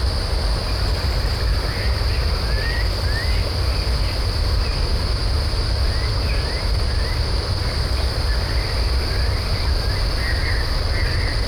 TaoMi, Nantou County 台灣 - Bird calls
Bird calls, Cicadas sound